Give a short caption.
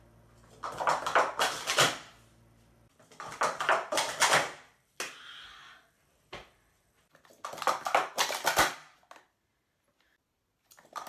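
Plastic Speed Stacks sport-stacking cups clattering in quick flurries of clicks as they are stacked up and down at speed.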